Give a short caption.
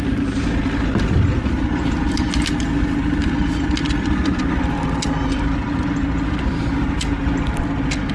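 Boat's outboard motor idling steadily in neutral.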